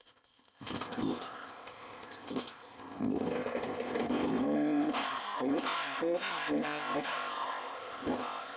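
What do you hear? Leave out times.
Two-stroke dirt bike engine, a Kawasaki KX500, revving up and down again and again, its pitch climbing and falling in repeated sweeps with sharp blips.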